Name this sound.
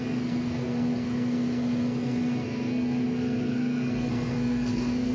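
excavator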